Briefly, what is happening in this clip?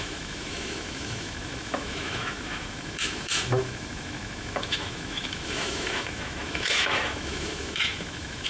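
Scattered sharp plastic clicks and handling noise from a USB cable plug and a rechargeable power-bank hand warmer being worked by hand.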